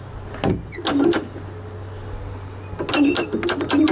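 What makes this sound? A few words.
chainsaw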